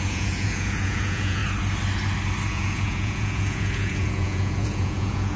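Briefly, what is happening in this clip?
Steady electrical hum of a 70 kV high-voltage substation: a constant low drone with overtones, under a faint hiss.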